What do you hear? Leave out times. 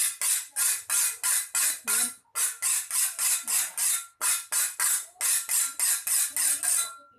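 A cleaver being sharpened by stroking it against another blade.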